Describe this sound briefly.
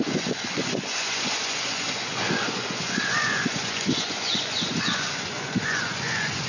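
Crab fry masala being stirred in a pot with a wooden spatula: irregular scrapes and soft knocks against the pan over a steady hiss, with birds chirping repeatedly in the background.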